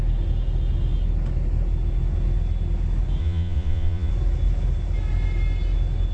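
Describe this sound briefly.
Truck engine and road noise heard from inside the cab as it drives: a steady, heavy low rumble.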